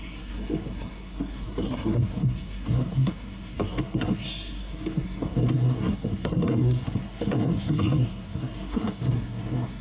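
A domestic hen leaping up into an apple tree's branches: irregular rustling of leaves and soft thumps, busier and louder in the second half, with a few short high chirps.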